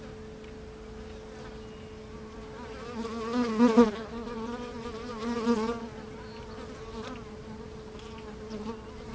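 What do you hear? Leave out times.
A flying insect buzzing.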